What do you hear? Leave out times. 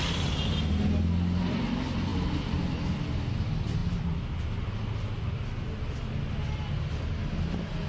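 Street traffic: jeepneys and cars driving past close by, a steady low engine rumble that swells and eases as vehicles pass.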